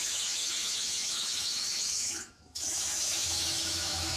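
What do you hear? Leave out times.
Vacuum system of a vacuum emulsifying mixer running.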